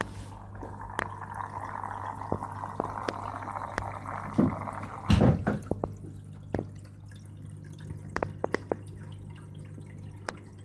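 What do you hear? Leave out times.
Water dripping and trickling into an aquarium: irregular sharp drips.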